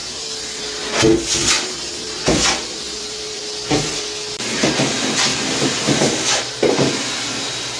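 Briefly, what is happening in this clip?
Vacuum cleaner running, its hose and metal wand sucking up hair from a bathtub, with frequent short knocks of the wand against the tub.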